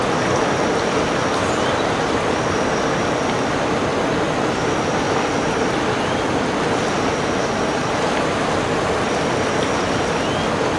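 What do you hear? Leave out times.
Steady rush of flowing river water.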